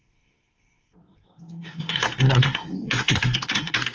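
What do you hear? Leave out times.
Typing on a computer keyboard.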